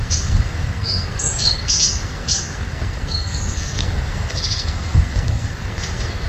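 Small woodland birds chirping: a scatter of short, high calls, some sliding in pitch, over a low steady rumble. Near the end comes a brief rustle.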